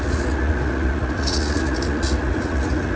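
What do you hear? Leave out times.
Straight razor scraping through lathered stubble in many short, faint strokes, over a steady low hum.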